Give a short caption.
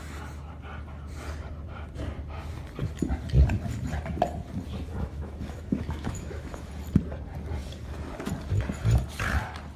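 A Saint Bernard and a small pit bull play-wrestling on the floor.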